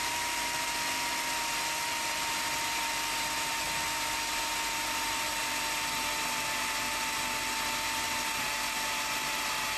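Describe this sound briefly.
Bosch 1440 cordless drill/driver running with a steady motor whine as its twist bit bores into a Nokia 3310's screen and plastic housing.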